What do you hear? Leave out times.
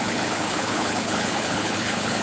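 Portable band sawmill running steadily under load as its band blade saws through a timber, engine and cutting noise together.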